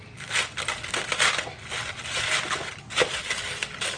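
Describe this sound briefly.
Thin clear plastic bag crinkling and rustling as it is stretched and tucked over a bowl, in an irregular run of crackles.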